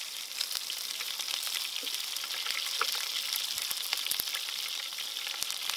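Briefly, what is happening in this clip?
Beef and vegetable skewers sizzling in hot oil in a frying pan, a steady hiss peppered with small spattering crackles.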